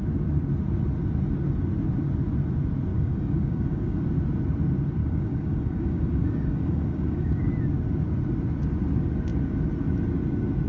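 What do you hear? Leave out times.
Boeing 737-800 cabin noise in the climb after takeoff: its CFM56-7B turbofan engines and the airflow make a steady deep roar inside the cabin, with a few faint steady whining tones above it.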